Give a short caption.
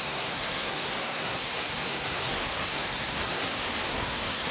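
Steady rushing of a river, an even wash of water noise with no break.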